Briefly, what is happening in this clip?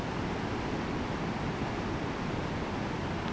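Steady rush of a wide waterfall and the whitewater rapids below it, a dense even noise.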